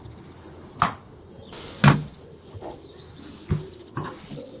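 Four sharp knocks as chunks of raw meat are cut and set down on a stainless steel tray and wooden cutting board. The second knock, about two seconds in, is much the loudest.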